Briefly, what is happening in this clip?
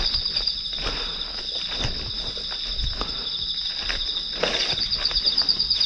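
Footsteps rustling on the forest floor, irregular and uneven, under a steady high-pitched insect drone that pulses in quick beats.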